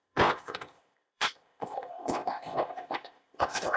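Cardboard toy packaging and a clear plastic sleeve being handled and pulled apart: crinkling and rustling in several irregular bursts, with a sharp crackle about one and a half seconds in and a longer stretch of rustling in the middle.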